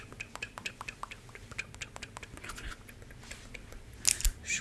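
Close-up ASMR mouth sounds: rapid wet clicks and smacks of lips and tongue right at the microphone. About five or six clicks a second at first, thinning out later, with a couple of louder hissing bursts near the end.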